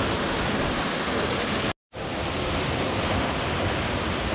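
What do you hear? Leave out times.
Tall single-drop waterfall plunging into a rock pool: a steady, dense rush of falling water.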